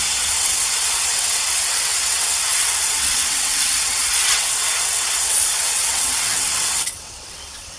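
Airbrush spraying red paint through a dryer-sheet stencil, a steady hiss of air that cuts off suddenly about seven seconds in.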